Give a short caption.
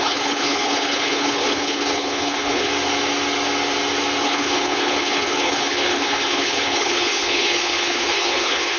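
Benchtop thickness planer running steadily with a constant motor whine as a wooden board feeds through its cutterhead.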